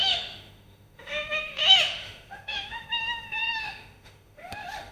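Indian ringneck parakeet talking: several short, high-pitched phrases of mimicked human speech, with gaps between them.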